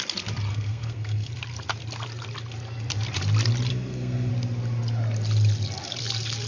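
Water pouring and splashing in a metal pot as tomatoes are washed by hand, with the water tipped out of the pot near the end. A steady low hum runs underneath.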